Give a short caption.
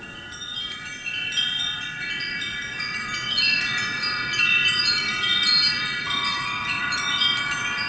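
Wind chimes tinkling.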